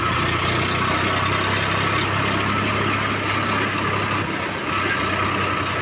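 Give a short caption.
Diesel farm tractor engine running while the tractor is driven along a road. Its steady note grows louder and quieter in turns.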